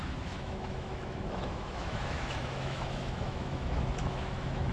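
A boat's 90 HP Johnson outboard motor idling steadily, with wind buffeting the microphone.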